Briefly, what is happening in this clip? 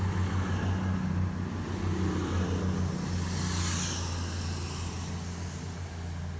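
Class 222 Meridian diesel multiple unit pulling out of the platform.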